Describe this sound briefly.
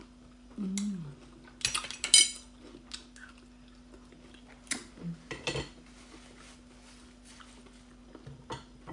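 Eating raw oysters from the half-shell.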